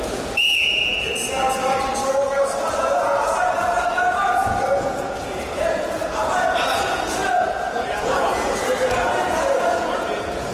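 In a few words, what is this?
whistle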